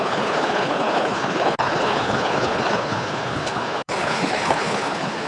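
River rapids rushing steadily below, a continuous hiss of white water. The sound cuts out for a split second twice.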